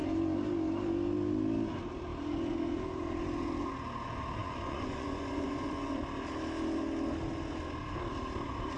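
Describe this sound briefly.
2017 KTM 250 EXC-F dirt bike's single-cylinder four-stroke engine under way on a trail. The revs rise and fall in short pulls.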